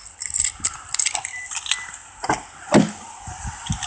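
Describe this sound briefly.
Footsteps crunching through fresh, several-inch-deep snow, in a run of short crackly crunches.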